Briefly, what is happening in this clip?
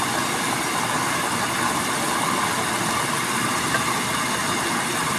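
Water boiling hard in a stainless steel skillet with chicken franks in it, a steady bubbling rumble.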